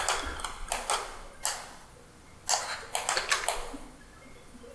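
Computer keyboard and mouse clicks, irregular and in small clusters, stopping a little over three and a half seconds in.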